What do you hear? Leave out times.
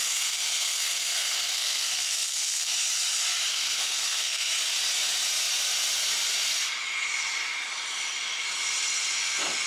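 Hunslet 0-6-0 saddle-tank steam locomotive starting its train.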